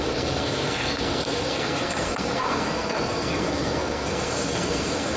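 Outdoor background noise with a faint, steady high tone, a few short high chirps and a handful of sharp clicks, the loudest one just after the start and another about two seconds in.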